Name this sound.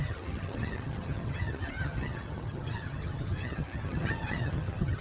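tropicbird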